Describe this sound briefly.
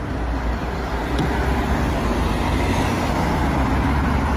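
City street traffic.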